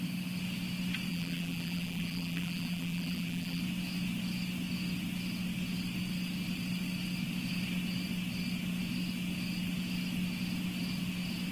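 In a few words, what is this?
cricket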